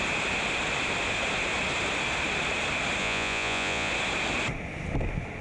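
Steady rush of water from a small river waterfall. Near the end it cuts abruptly to a quieter, lower rush with some low rumbling.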